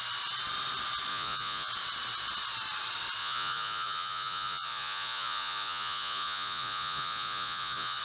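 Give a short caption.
MJX X101 quadcopter's motors and propellers whining steadily, heard up close from a camera mounted on the drone. The pitch wavers slightly as the throttle shifts.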